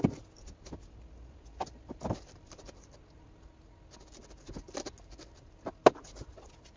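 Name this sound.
car parts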